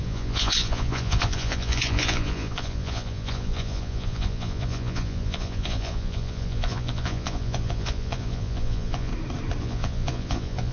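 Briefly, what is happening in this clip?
Paper rustling and notebook handling.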